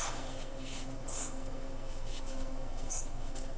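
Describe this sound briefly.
Fingers rubbing butter into flour in a stainless steel bowl: soft, scratchy rustles that come and go, over a steady low hum.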